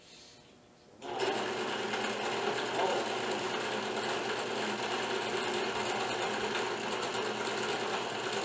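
Benchtop drill press running: a steady motor whir that comes in abruptly about a second in as the bit bores dowel-pin holes into a wooden corner block.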